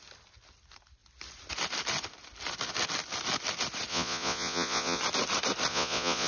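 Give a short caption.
A hand blade cutting through a bundle of dry reeds laid on a log: a fast, rasping scrape.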